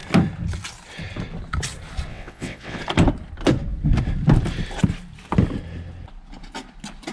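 Pickup truck's rear cab door being unlatched by its outside handle and pulled open, with a sharp double click of the latch right at the start. Several separate knocks and thumps follow over the next few seconds.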